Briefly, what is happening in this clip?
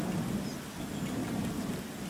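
Low, steady outdoor rumble.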